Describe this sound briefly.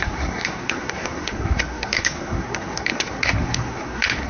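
Steel scissors snipping through a stiff clear plastic blister pack.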